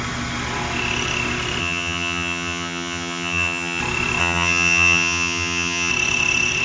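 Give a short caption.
Sherline 5400 benchtop mini mill running steadily.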